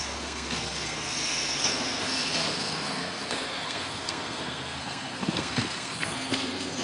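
Fire engine running as it pulls up and stops, a steady low engine hum over outdoor noise, with a few sharp knocks about five seconds in.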